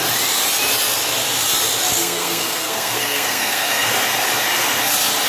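Electric angle polisher running steadily with a diamond polishing pad on the edge of a granite piece: a continuous motor whir with the pad rubbing on the stone.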